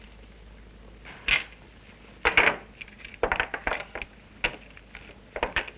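Metal sardine tins set down one after another on a wooden table, a string of sharp clinks and knocks starting about one and a half seconds in.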